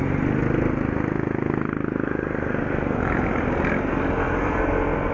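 Honda ADV 150 scooter's single-cylinder engine running under way, rising in pitch as it speeds up about a second in and then holding steady, over a low wind rumble.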